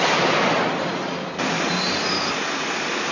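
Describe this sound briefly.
A Caterpillar wheel loader's diesel engine runs steadily.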